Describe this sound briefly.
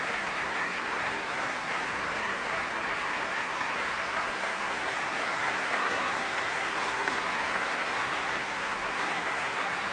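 Large audience applauding, a dense, steady clapping that holds at an even level throughout.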